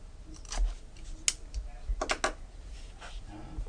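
A small cardboard trading-card pack box being opened and handled: its lid slides off and the box is set down, giving a few light clicks and scrapes, with a quick run of clicks near the middle.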